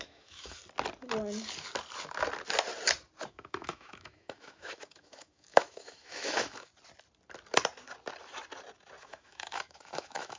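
Cardboard-and-plastic blister pack of a toy car being torn open by hand: the card backing rips and the clear plastic blister crinkles and cracks in a run of irregular rips and sharp crackles.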